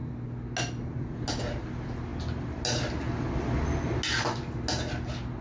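Metal ladle clinking and scraping in a wok and against a glass bowl as stew is served out. There are several sharp clinks, the loudest about four seconds in, over a steady low hum.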